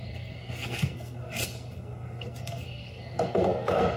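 A plastic cup being handled and opened: faint light rustling, then a quick cluster of sharp plastic knocks and crinkles near the end.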